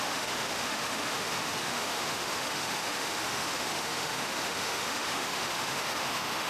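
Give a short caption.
Heavy tropical rain falling, with water streaming off a roof edge close by.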